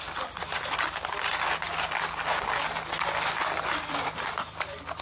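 A Dalmatian puppy rolling and scrabbling on carpet makes a dense, irregular run of crackling and scratching clicks. It starts and stops abruptly.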